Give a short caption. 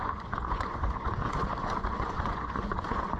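Bike descending a rocky trail, heard from a camera riding along: continuous wind and rumble with constant rattling and knocks as the wheels go over rocks.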